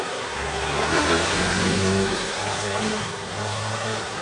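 A motor vehicle passing close by on a wet street, its engine accelerating, with tyre hiss from the wet road; it is loudest about one to two seconds in and then eases away.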